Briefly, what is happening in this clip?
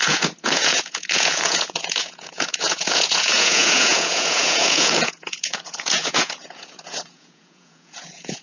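White padded plastic mailer envelope crinkling and rustling as it is handled and tipped open.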